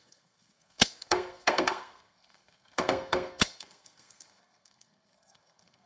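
Sharp pops of paintball markers firing: three single shots, about a second and two and a half seconds apart. Two short bursts of raised voices come between the shots.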